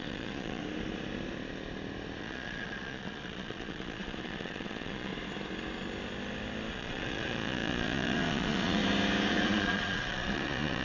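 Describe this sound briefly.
Motor scooter engines on the move over a steady rushing noise.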